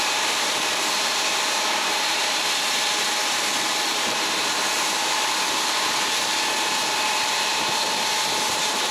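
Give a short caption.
Steady whine and hiss of airliner jet engines, a high-pitched rushing noise with a few held tones and no rise or fall.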